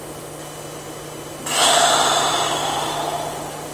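A man taking a deep, audible calming breath: a long breath out begins suddenly about two seconds in and fades away over the next two seconds.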